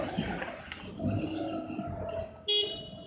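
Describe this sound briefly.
Forklift truck running as it is driven.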